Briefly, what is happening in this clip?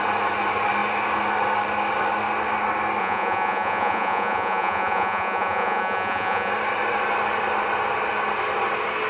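Mallory Magnific 800 W blender running steadily, its motor blending oil, eggs and chopped carrot into a liquid carrot-cake batter in its glass jar.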